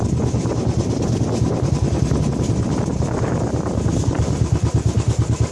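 Royal Enfield Bullet's single-cylinder engine running with a fast, even exhaust pulse, with wind buffeting the microphone.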